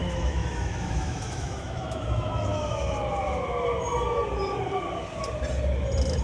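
Electric train's traction inverter and motor whine, several tones gliding down in pitch as the train slows, over a steady low rumble.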